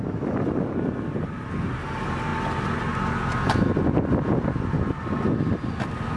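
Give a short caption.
Ford E350's 5.4-litre V8 idling steadily, a low hum with a faint thin whine over it and a few light clicks.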